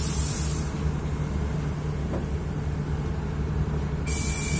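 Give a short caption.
City bus engine idling steadily at a stop.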